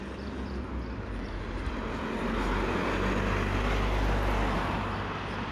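A car passing along the street: its engine hum and tyre noise swell to a peak about three and a half seconds in, then fade away.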